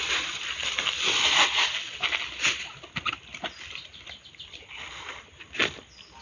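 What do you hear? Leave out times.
Plastic rustling and crinkling with scattered light knocks as eggplants are picked out of a pile on a plastic sheet.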